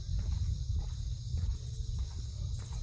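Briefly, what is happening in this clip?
A steady, high-pitched chorus of insects.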